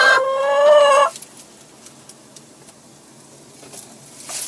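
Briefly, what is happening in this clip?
Chickens clucking and calling in spells, including some long drawn-out calls, with a scatter of short clicks between them.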